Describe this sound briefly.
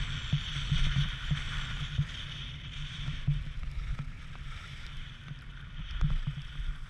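Skis running down a snow trail, with the edges scraping the snow, wind buffeting the microphone and a few knocks.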